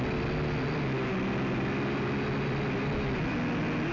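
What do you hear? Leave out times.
Quadcopter's electric motors and propellers whining loudly, close to the drone's own onboard camera. Several steady tones waver in pitch as the throttle shifts.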